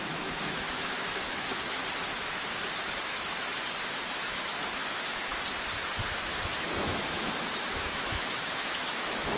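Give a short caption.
Heavy rain pouring steadily, a dense even hiss, with a few brief low thumps scattered through it.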